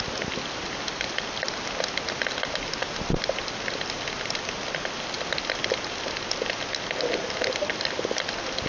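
Underwater reef ambience picked up by a submerged camera: a steady hiss with many faint, irregular clicks and crackles, and one louder knock about three seconds in.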